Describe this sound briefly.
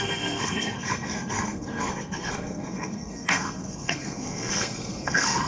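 Steel spoon scraping ground mustard-greens paste out of a steel pot into a kadhai.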